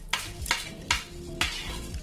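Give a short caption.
A plastic spoon scraping and tapping whole spices off a plate into a stainless-steel mixer-grinder jar, with peppercorns and cinnamon sticks clicking as they drop in: a run of irregular light clicks and taps.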